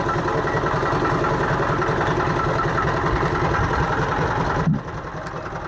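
An engine running steadily with an even low throb. About four and a half seconds in there is a brief loud thump, after which the engine sound is quieter.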